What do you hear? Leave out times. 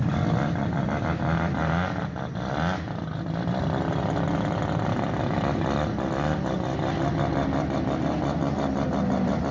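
Loud car engine running close by.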